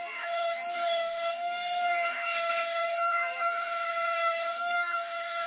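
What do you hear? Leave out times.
Corded electric palm sander running steadily against wood, a constant high-pitched whine with a hiss over it.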